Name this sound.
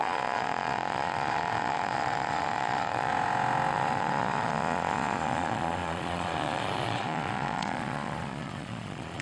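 engine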